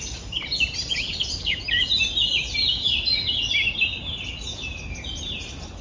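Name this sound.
birds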